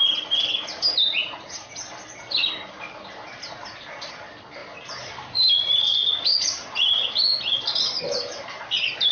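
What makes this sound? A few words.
flycatcher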